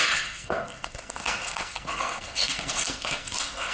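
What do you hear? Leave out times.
Kinder Joy egg wrappers of thin foil and plastic film crinkling and tearing as they are peeled open by hand.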